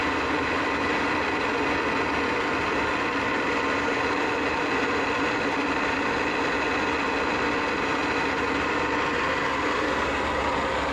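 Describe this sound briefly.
Millport Model 2S knee mill's 2 HP three-phase motor and spindle running steadily, a hum with several steady tones.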